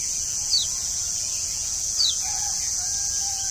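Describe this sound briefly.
Yellow white-eye (kecial kuning) chirping.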